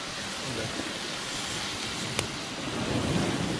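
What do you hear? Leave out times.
Steady sizzling of food cooking in a pan, with a couple of light clicks.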